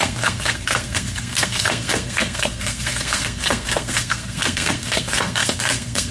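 A tarot deck being shuffled by hand: a quick, irregular run of soft card clicks and flicks, several a second.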